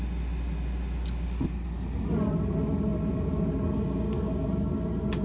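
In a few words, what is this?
HVAC motor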